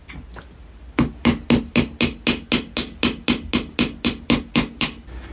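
Wooden paddle slapping the wall of a hand-built terracotta crank clay pot, a steady run of sharp pats at about four a second, compressing and smoothing the clay. The pats start about a second in and stop shortly before the end.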